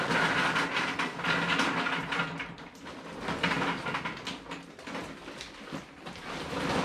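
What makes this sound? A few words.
charcoal briquettes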